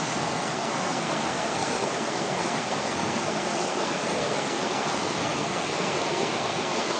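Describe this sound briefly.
Rocky forest stream running over small cascades: a steady, even rush of water.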